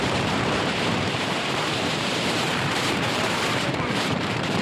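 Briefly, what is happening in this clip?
Wind rushing over the microphone of a moving motorcycle, with the engine running underneath.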